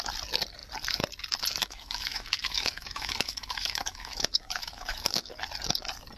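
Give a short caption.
A German Shepherd dog chewing and crunching raw meat close to a clip-on microphone: a steady run of irregular crunches and mouth clicks.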